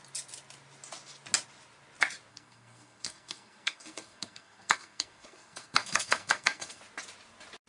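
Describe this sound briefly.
Chef's knife finely chopping leafy greens and cucumber on a plastic cutting board: sharp blade taps against the board, sometimes single, sometimes in quick even runs.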